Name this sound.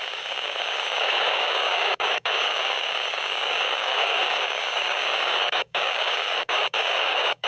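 static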